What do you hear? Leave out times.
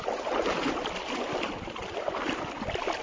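Someone wading through shallow water: irregular sloshing with many small splashes as the legs push through.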